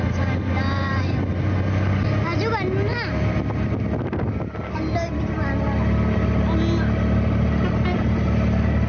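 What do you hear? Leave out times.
Steady low drone of a vehicle's engine and road noise heard from inside the moving cabin, with a small child's voice chattering over it.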